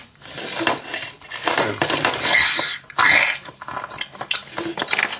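Large plastic tyrannosaurus toy being handled and worked, giving a few sharp plastic clicks and knocks with short rasping noises in between.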